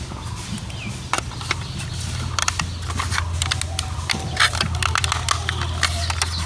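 Hard plastic toy parts clicking and knocking against each other as the upper part of a toy CNG auto rickshaw is fitted onto its body. Short sharp clicks come thick from about two and a half seconds in until near the end.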